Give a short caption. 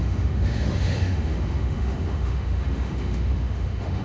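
CSX freight train of open hopper cars rolling past, a steady low rumble of steel wheels on the rails.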